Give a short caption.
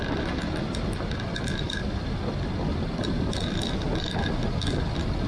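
Motorcycle engine running steadily at low road speed on a steep climb, with light ticking at irregular intervals over the low rumble.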